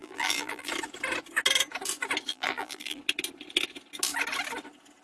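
Screwdriver undoing the screws on a stainless-steel fan heater's casing: irregular small metal clicks and scraping as the screws turn and the tool shifts on the housing.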